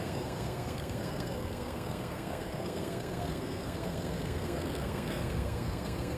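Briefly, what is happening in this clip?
Lego monorail train's motor and gearing running steadily as it travels along its track, a constant rumble with a faint whine, picked up through the camera riding on the train.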